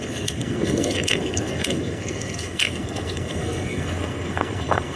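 A handful of sharp, irregular clicks from handling a baitcasting rod and reel: four crisp clicks in the first three seconds, then two softer ticks near the end, over faint outdoor background noise.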